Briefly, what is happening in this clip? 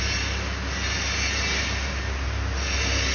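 Wheeled excavator's diesel engine running steadily under load while it digs and loads, with high-pitched squealing from its working arm and hydraulics coming and going in short spells, about a dozen times.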